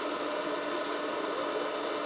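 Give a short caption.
SawStop table saw running steadily with a constant motor hum while the blade cuts wood that is being pushed through with a push block.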